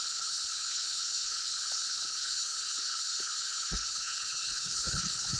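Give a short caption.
Steady chorus of insects droning on a couple of fixed pitches.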